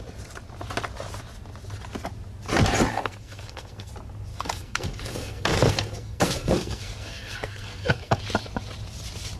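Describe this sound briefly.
Cardboard shipping box being unpacked: packing tape cut and torn, flaps pulled open and paper packing crinkled, in a run of uneven rustles, rips and knocks.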